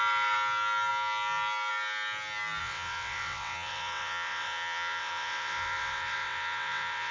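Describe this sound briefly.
Wahl Senior electric hair clipper running steadily while trimming beard hair: a constant buzzing whine with many even tones. It swells and fades a little as it works across the beard.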